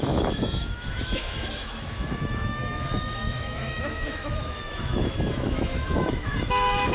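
A vehicle horn blasts twice near the end, loud and pitched, over a steady low rumble and the chatter of a crowd. Before it, a faint drawn-out tone rises and falls slowly.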